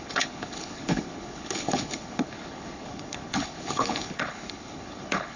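A khukuri chopping a dry stick laid across a log: about eight sharp chops at an uneven pace, the loudest three in the second half.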